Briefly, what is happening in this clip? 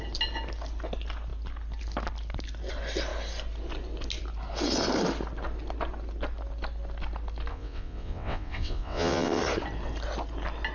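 Close-miked eating of sauce-coated noodles.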